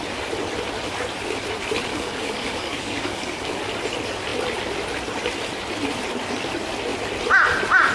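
Small stream trickling steadily over rocks and leaves. Near the end a bird gives five loud, short, harsh calls in quick succession, about two and a half a second.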